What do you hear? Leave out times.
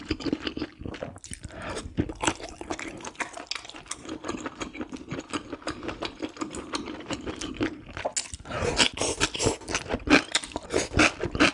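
Close-miked eating of spicy squid jjamppong ramyeon noodles: rapid, wet chewing and crunching.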